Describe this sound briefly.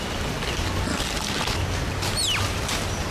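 Lowe's mona monkeys handling a camera at close range.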